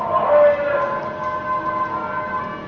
大仁街, Tamsui District, New Taipei City - Vendors Publicity
Old street, Traffic Sound, Vendors Publicity
Zoom H2n MS+XY
New Taipei City, Taiwan, March 2016